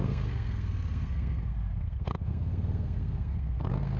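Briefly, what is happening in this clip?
2013 Victory Boardwalk's V-twin running through an upgraded aftermarket exhaust, idling steadily with a deep, uneven beat.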